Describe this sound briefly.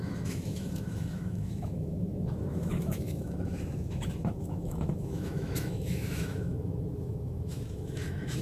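Guinea pigs moving about their cage.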